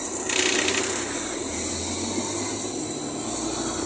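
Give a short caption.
A bus in motion, heard from inside.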